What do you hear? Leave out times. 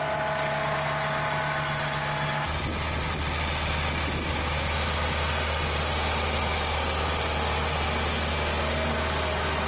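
Tractor engine running steadily at working speed, driving a PTO flail mower with Y-blades as it cuts tall grass and weeds.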